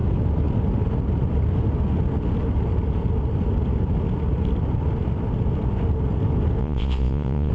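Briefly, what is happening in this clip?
Steady low wind rumble on the microphone of a camera moving along a paved trail, mixed with the hiss of travel over the asphalt.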